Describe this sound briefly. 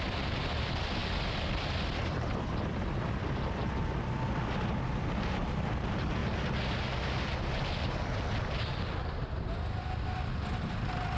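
Go-kart engine running at speed, its pitch rising and falling again and again as the kart accelerates and slows through corners, under heavy wind noise on the microphone.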